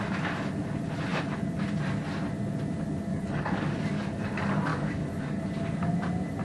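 Class 357 electric multiple unit running along the line, a steady rumble broken by irregular clicks and clatters of the wheels over rail joints. Under it runs a steady thin whine, and near the end a second whine starts to rise in pitch.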